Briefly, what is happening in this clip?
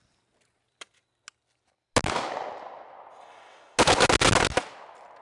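Fireworks going off: a few faint pops.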